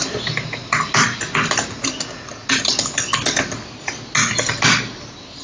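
Typing on a computer keyboard: quick, irregular keystrokes in two runs, with a short pause about halfway.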